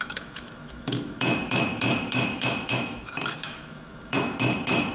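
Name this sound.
hammer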